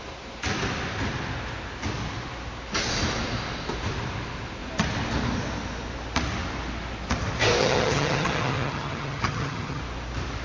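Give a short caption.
A basketball dribbled and bounced on a hard court: sharp thuds at uneven intervals, over a steady low rumble.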